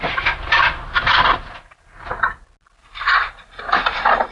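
Hollow aluminium cabinet panel boards being handled and set down on a glass tabletop: about half a dozen short scrapes and light knocks in quick succession.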